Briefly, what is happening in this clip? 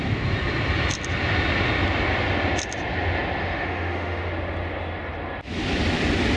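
High-speed electric trains passing at speed with a loud rushing of air and wheels on rail.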